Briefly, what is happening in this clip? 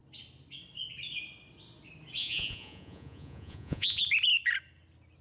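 Red-whiskered bulbul singing: short, bright warbled phrases separated by brief pauses.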